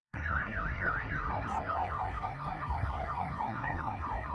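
Car alarm sounding over a steady low rumble. It starts suddenly after a split-second dropout, with a quick up-and-down warble for about a second, then switches to a falling whoop repeated about four times a second.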